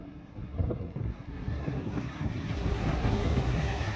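Chizu Express HOT7000 "Super Hakuto" diesel express railcar passing through the station at speed. Its engines and wheels on the rails grow steadily louder as it nears, with a few knocks about a second in.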